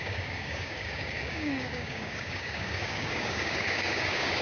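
Small waves washing steadily against a rocky seashore, a low, even wash that grows a little louder near the end.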